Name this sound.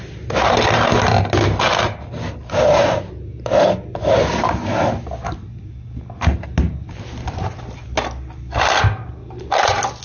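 toy coin bank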